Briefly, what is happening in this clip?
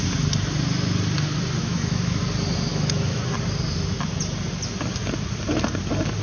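A steady low engine hum runs throughout, with a few faint clicks and short high chirps over it.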